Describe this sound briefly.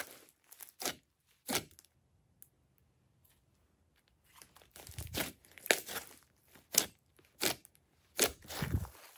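Hands squishing and folding glossy slime: quick runs of sticky crackling squishes.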